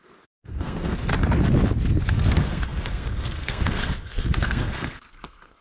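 Skis moving over snow, crunching and scraping, with a heavy rumble of wind on the camera microphone; it starts abruptly a little under a second in and dies away about a second before the end.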